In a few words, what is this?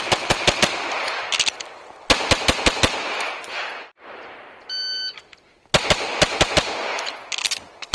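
pistol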